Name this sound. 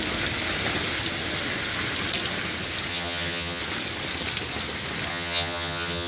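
rain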